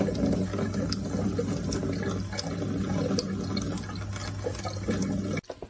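Water running steadily from a kitchen tap, starting just after the opening and cutting off abruptly about a second before the end.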